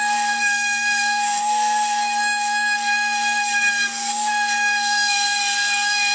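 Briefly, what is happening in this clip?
Electric palm sander running steadily while sanding a wooden board, a steady motor whine over a lower hum.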